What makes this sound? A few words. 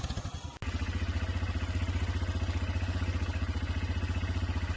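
ATV engine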